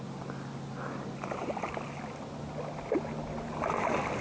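Spinning reel being cranked steadily to bring in a small smallmouth bass hooked on a Rapala, with river water running in the background.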